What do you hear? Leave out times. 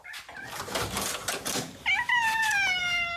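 Domestic cats meowing for their breakfast: two long drawn-out meows.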